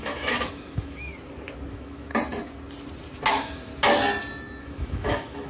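Several sharp metallic clanks with a short ring from tack-welded 4 mm steel sheet panels being knocked and bent up into a bowl on a steel welding table; the loudest two come a little past the middle.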